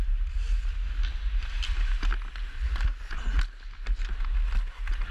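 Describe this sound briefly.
Ice hockey skates scraping and carving on the ice, with sharp clacks of a stick handling the puck, heard through a helmet-mounted camera over a steady low rumble.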